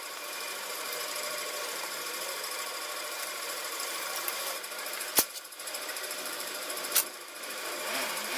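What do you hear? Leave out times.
Industrial sewing machine motor running steadily.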